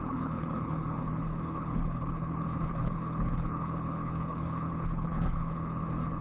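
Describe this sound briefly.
Motorcycle engine heard from on board, pulling away and accelerating up through the gears: its pitch climbs and drops back at each of about five upshifts.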